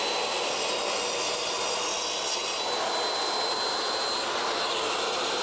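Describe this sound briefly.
A few light knocks of timber being handled.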